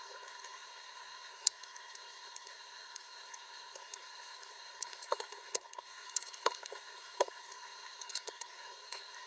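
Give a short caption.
Small scattered clicks and scrapes of a thin blade prying along the seam of a DJI Mavic 2 battery's plastic case, the first step in opening the pack.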